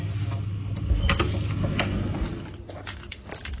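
Irregular small clicks and rattles from things being handled while someone walks, thickest in the second half, over a low steady rumble that fades out about two and a half seconds in.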